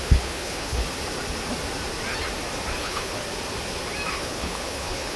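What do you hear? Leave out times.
A wide waterfall of many cascades pouring into a pool: a steady, even rush of falling water.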